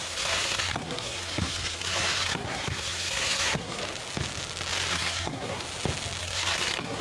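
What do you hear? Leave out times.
Consumer fireworks going off in quick succession: a dense, continuous run of bangs, pops and crackling from aerial shells and firecrackers. A steady low hum runs underneath.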